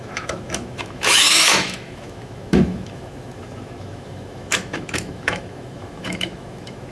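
Cordless drill driver spinning briefly, about a second in, backing out a screw from a paintball marker's receiver. A sharp knock and a few light clicks follow.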